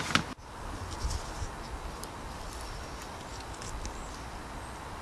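Low, steady background noise with a few faint light clicks from a glow plug being handled in a glow plug igniter.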